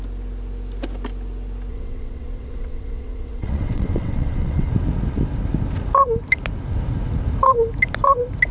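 Common raven perched on a truck's side mirror giving a quick run of short calls, each dropping in pitch, mixed with sharp clicks, starting about six seconds in. Under it is the truck's steady hum, joined by a louder low rumble that begins abruptly a little past three seconds.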